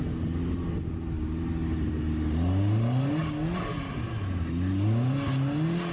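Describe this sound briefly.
Turbocharged side-by-side UTV engine revving hard under wheelspin, its pitch climbing and dropping again and again as the throttle is worked through slides.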